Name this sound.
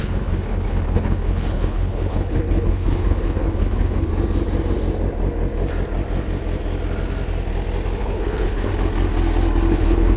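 motorcycle engine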